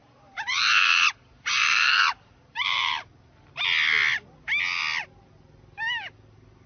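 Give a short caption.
Macaque screams.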